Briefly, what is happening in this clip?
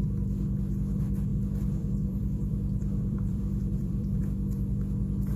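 A steady low background hum.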